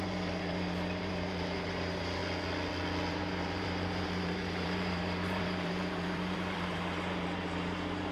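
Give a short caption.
Passenger train rolling past with a steady, low diesel drone from the diesel engines at its rear.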